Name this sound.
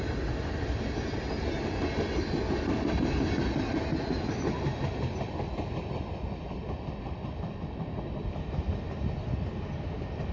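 freight train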